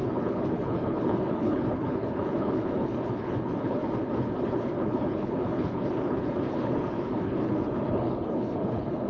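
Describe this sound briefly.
Steady road and engine noise inside a moving vehicle: an even rumble with a faint constant hum, unbroken throughout.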